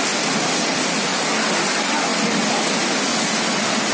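Heavy rain falling steadily onto standing floodwater, a constant even hiss.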